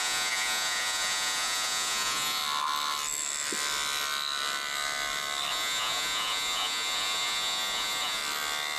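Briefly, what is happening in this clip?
Small handheld electric trimmer buzzing steadily as it is worked over a beard and moustache.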